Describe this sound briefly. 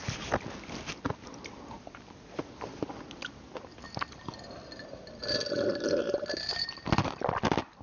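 Close-miked eating sounds: wet chewing, smacking and crunching of food in the mouth.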